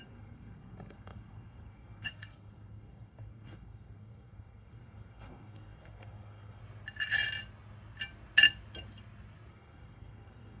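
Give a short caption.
Shards of glass set down one by one on a glazed clay coaster: scattered sharp clinks and taps.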